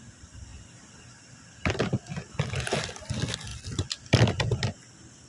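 Rustling and clicking in bursts: a dense run of clicks and rustle starting about one and a half seconds in and lasting about three seconds, then two shorter bursts near the end.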